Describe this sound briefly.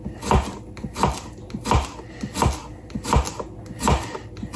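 Knife chopping a baby cucumber into slices on a plastic chopping board.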